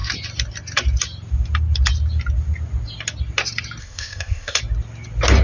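Irregular light clicks and taps from handling a home-made 45 cm speargun while its line is knotted, with a denser, louder clatter about five and a half seconds in, over an uneven low rumble.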